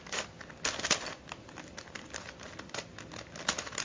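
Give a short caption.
Plastic pieces of a Dayan + MF8 crazy five-layer pentahedron clicking and clattering as its layers are turned quickly by hand to scramble it, in an irregular run of clicks with a few short pauses. The thin layers move really freely.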